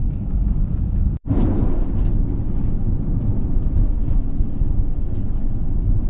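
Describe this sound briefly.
Delivery van driving in traffic: a steady low rumble of engine and tyres.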